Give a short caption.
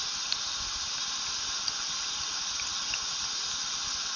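Waterfall and stream water rushing steadily.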